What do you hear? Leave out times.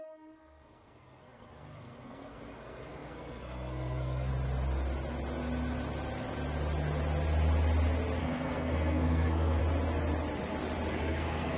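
Kawasemi Yamasemi KiHa 47-based diesel railcar pulling away from the platform.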